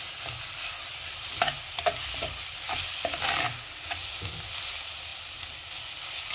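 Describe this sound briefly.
Chopped onions and green chillies frying in a clay pot, sizzling steadily, with a spoon scraping and knocking irregularly against the pot as they are stirred.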